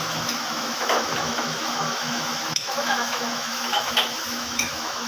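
Metal fork and spoon scraping and clinking against a plate as meat is cut, with a few sharp clinks over a steady background noise.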